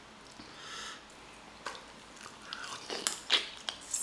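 Boiled crawfish being peeled by hand and eaten: shells cracking and snapping, with chewing close to the microphone. The sharp clicks come thicker and louder from about three seconds in.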